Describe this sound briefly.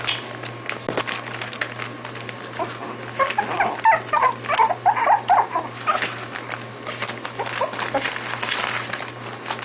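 Six-week-old Maltipoo puppies playing, giving short high yips and whines in a few bursts, over the rustle and crinkle of the newspaper lining the pen.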